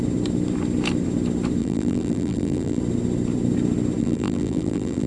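Steady low background hum, with a few faint light clicks of the small plastic figure being handled.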